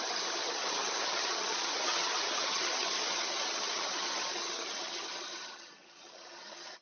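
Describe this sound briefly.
A spinning bundle of metal shavings rasping against a rusty metal plate.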